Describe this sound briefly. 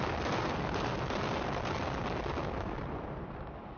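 Building implosion of the 16-story reinforced-concrete Frontier Hotel.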